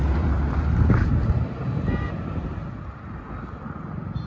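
Tuned Volkswagen Jetta driving past. Its engine and exhaust rumble is loudest about a second in, then fades as the car moves away.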